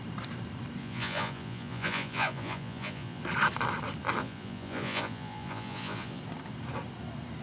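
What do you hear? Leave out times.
Hands working a car door speaker's mounting screw and frame: scattered clicks, scrapes and short rasps over a steady low hum.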